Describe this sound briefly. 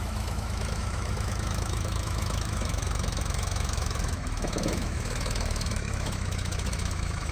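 Sonalika DI-47 RX tractor's diesel engine running with a steady, deep note.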